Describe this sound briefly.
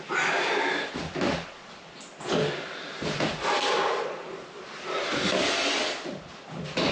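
Heavy breathing and strap movement during a TRX single-arm rotational pull.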